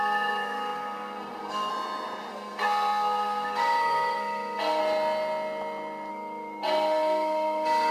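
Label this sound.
church bell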